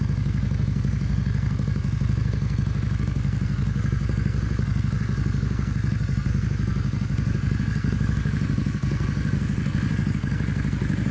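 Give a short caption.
Custom Harley-Davidson V-twin motorcycle engines. The first part has a bike running and revving.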